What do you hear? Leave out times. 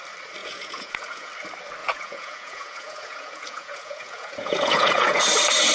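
Scuba diver breathing through a regulator underwater.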